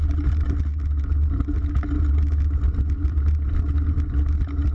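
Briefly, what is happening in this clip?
Wind rumbling on the microphone of a handlebar-mounted GoPro Hero 3 while a mountain bike rides fast down a rough dirt trail, with the bike rattling and knocking over the ground.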